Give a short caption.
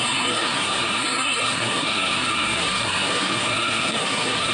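Lovol backhoe loader's diesel engine running steadily under hydraulic load as the boom and stabiliser legs lever the machine down off a dump truck, with steady high tones over the engine noise.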